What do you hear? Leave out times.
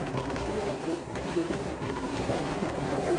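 Freight train cars rolling directly over the rails, heard from between the rails beneath them: loud, continuous rattling and rumbling of wheels and undercarriage with a steady hum.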